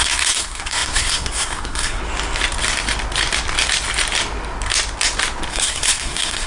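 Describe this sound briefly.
Rubik's Cube being twisted by hand: quick, irregular runs of plastic clicks and clacks as the layers are turned.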